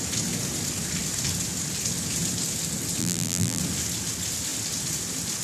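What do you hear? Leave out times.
Thunderstorm: steady rain hissing.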